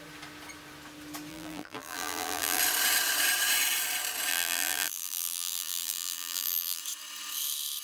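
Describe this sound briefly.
Band saw cutting a pallet-wood board along marked lines, a steady hissing cut broken by several short pauses between passes.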